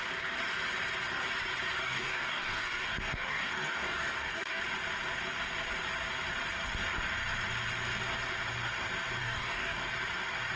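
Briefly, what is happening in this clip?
Burke horizontal milling machine running under power, its cutter taking a pass across the base of a lathe steady rest: a steady machine drone with the hiss of the cut over it. Two short sharp knocks come in the later part.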